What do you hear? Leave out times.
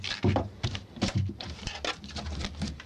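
Irregular rustling, scraping and clicking of a stiff polypropylene broom's bristles and its copper wire stitching being handled and moved.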